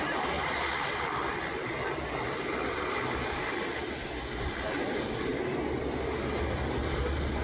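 Canadair CL-215 amphibious aircraft flying by, its engines and propellers making a steady, loud, noisy drone; a low hum grows stronger near the end.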